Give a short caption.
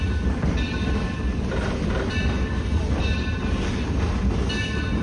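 Steady rumble and rail clatter of a passenger coach behind the 1873 Mason 0-6-4T steam locomotive Torch Lake.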